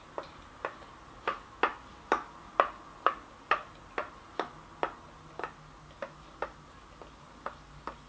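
A small toy piece tapped repeatedly on a wooden alphabet puzzle board, light even clicks about twice a second.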